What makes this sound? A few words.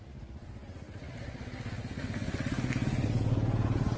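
vehicle engine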